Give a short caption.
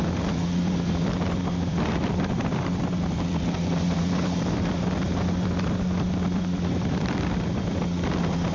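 Airboat's engine and propeller running at a steady, loud drone, with wind noise on the microphone.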